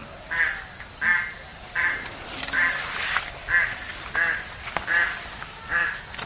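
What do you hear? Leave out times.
Rural garden ambience.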